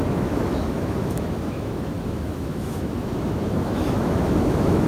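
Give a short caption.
Wind blowing on the microphone.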